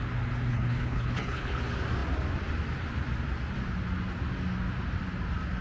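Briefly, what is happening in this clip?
Steady low rumble of road traffic and vehicle engines.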